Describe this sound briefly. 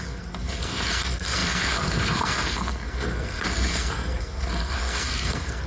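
Hands squelching and kneading wet clay mud mixed with straw in a wheelbarrow: uneven wet sloshing and squishing, with a few sharp wet smacks.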